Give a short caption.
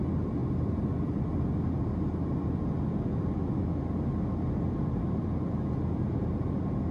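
Steady cabin noise of a Boeing 737-700 in flight: the CFM56-7B turbofans and the airflow over the fuselage give an even, unbroken drone inside the cabin. It is strongest in the low range, with a faint steady higher tone above it.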